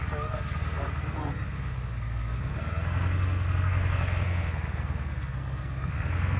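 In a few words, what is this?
skid steer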